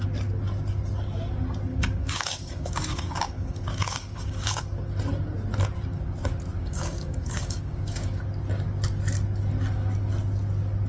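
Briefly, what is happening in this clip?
Close-up eating sounds: crunchy bites and chewing of pecal vegetables, rice and fried fish eaten by hand.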